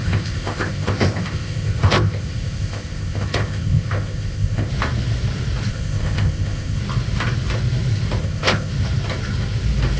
berlin, friedelstraße: backyard window - the city, the country & me: backyard window, thunderstorm
thunderstorm, rain, recorder inside of a double window
the city, the country & me: may 26, 2009
99 facets of rain